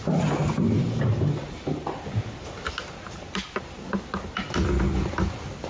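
Scattered sharp clicks and knocks with soft rustling, from people moving about in a quiet church. There is a rustle and low rumble about half a second in, then a run of sharp clicks between about two and a half and five and a half seconds in.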